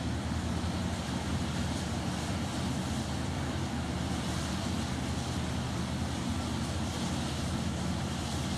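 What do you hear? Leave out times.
Terex RH170 front shovel mining excavator running steadily while it digs into the face: a deep, even engine drone that holds a constant level throughout.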